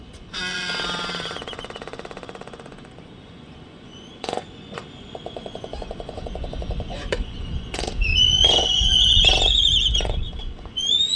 United States Minor Outlying Islands - Laysan albatross dancing ...
Sand Island ... Midway Atoll ... laysan albatross dancing ... Sony ECM 959 one point stereo mic to Sony Minidisk ... background noise ...